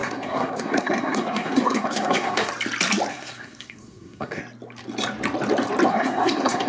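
Water sloshing and splashing in a clogged toilet bowl as a plastic water bottle with its bottom cut off is pumped up and down in it like a plunger, with a quieter spell in the middle. The clog is not clearing.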